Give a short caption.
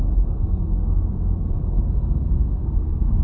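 Steady low rumble of a car's road and engine noise, heard from inside the cabin by a dash cam while driving on a highway.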